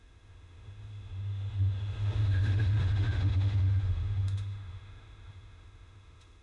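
Diesel locomotive passing close by on the track: a deep engine and wheel rumble swells over about two seconds, peaks as it goes past, then fades as it moves away.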